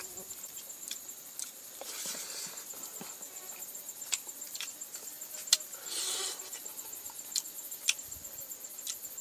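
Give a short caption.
Close-up eating sounds: chewing, lip smacks and wet clicks, scattered and irregular, from someone eating with their fingers. Under them runs a steady high-pitched insect drone.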